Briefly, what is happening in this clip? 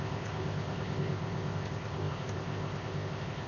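Thick braised beef chili stirred with a spatula in an enameled cast-iron Dutch oven: faint wet squelching and scraping, over a steady low hum.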